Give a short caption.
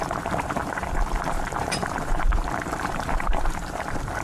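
Chopped onions sizzling and crackling in hot oil in a miniature steel kadai.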